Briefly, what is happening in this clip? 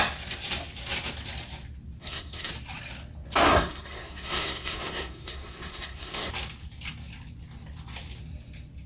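Glass jars and utensils being handled on a kitchen counter: scattered clinks and knocks with quieter handling noise between them.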